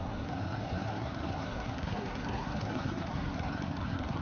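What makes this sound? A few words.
siren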